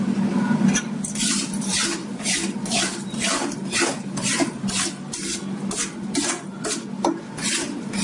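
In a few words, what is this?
spatula in pan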